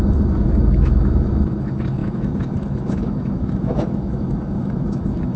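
Low steady rumble heard inside a parked car's cabin, dropping off about one and a half seconds in, with faint clicks and taps from someone eating a sushi hand roll with chopsticks.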